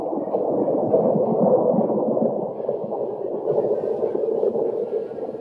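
Thunder rolling in a long, low, continuous rumble that swells and eases without a sharp crack.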